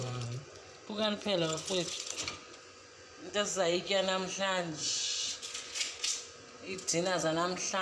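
Voices talking on and off, with a crinkling rustle of aluminium foil in the gaps, loudest between about four and a half and six seconds in.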